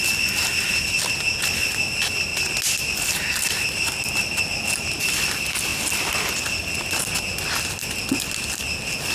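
Wood fire crackling and popping, with sharp snaps about three seconds in and again near the end, over a steady high-pitched insect trill.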